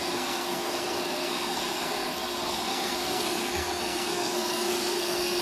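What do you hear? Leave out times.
Realme TechLife robot vacuum running across a hardwood floor: a steady whir from its suction fan and brushes, with one constant hum through it.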